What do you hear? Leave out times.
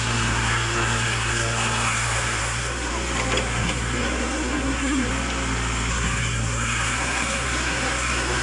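KATO hydraulic excavator's diesel engine running steadily as the machine digs and swings.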